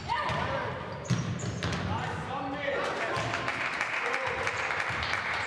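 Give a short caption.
Basketball game play in a sports hall: the ball bouncing on the hardwood court amid players' shouts and calls, echoing in the large room.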